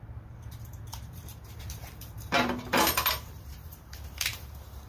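Light metallic clinks and rattles of a jump-starter pack's clamp and cables being handled and clipped onto the engine. The loudest, ringing clink comes about three seconds in, with a smaller one near the end.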